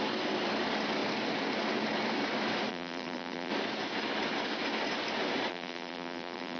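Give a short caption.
Peanut sheller running with peanuts being fed through its shelling chamber: a loud, steady, even rushing noise of the machine and the pods and kernels passing through it.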